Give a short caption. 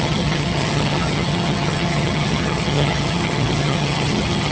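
Passenger coaches of a steam-hauled train rolling past at close range, including vintage wooden-bodied coaches and Pullman cars.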